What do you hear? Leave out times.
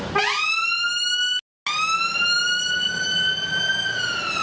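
A siren wailing.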